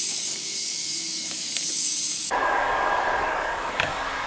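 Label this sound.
heat gun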